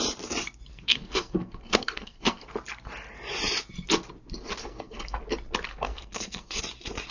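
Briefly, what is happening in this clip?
Close-miked mouth noises of eating black-bean-sauce instant noodles (jjapaghetti) wrapped in green onion kimchi.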